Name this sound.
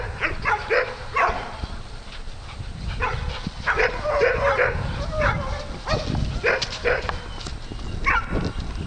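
dog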